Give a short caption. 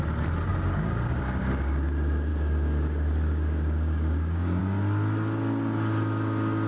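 Motorboat engine running under way.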